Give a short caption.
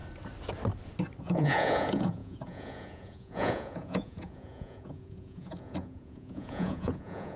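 Scattered clicks and knocks of metal on metal as the old clutch spring assist is pried at on a Mustang GT350's clutch pedal assembly, with a few heavy breaths in between.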